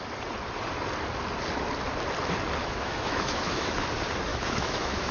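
Fast, shallow river water rushing steadily over rocks and riffles.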